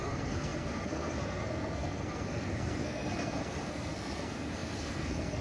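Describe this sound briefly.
Freight train wagons rolling past, a steady rumble of steel wheels on rail with some clatter.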